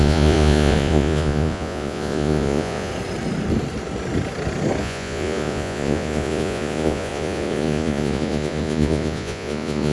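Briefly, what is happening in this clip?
Wind and road noise from a moving scooter, with the motors of nearby scooters and traffic, and muffled voices.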